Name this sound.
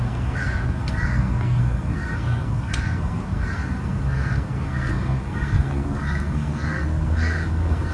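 bird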